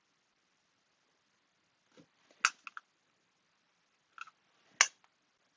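Pencil and clear acrylic ruler ticking and tapping against each other and the cutting mat while fabric is marked: a few scattered short, sharp clicks, the sharpest about five seconds in.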